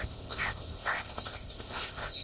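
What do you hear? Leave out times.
Steel tuck pointer scraping mortar off a hand trowel and packing it into brick mortar joints: short, irregular scrapes and taps over a steady high hiss.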